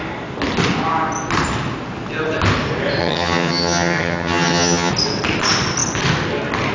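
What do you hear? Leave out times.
Basketball bouncing on a hardwood gym floor during play, with players' voices and calls echoing around the gym.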